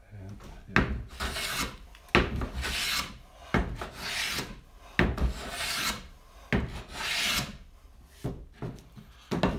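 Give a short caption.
Veritas low-angle jack plane shaving a mahogany board by hand.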